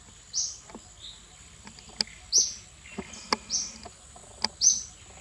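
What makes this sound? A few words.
bird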